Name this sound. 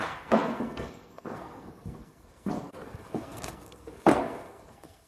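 knocks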